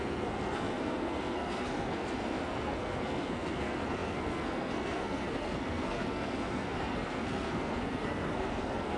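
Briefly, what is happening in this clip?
A train passing close by on the rails: steady, loud noise of wheels rolling on the track.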